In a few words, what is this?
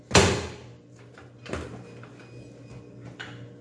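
chopping block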